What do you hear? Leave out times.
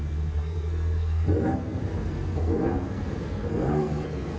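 2023 Ford Ranger Raptor's 3.0-litre twin-turbo V6 exhaust in Sport mode, idling steadily.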